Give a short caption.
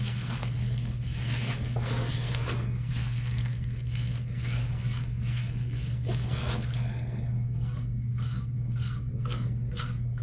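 Flat paintbrush stroking and scrubbing acrylic paint onto a primed board plaque: the bristles scratch the surface, first in a continuous scrubbing.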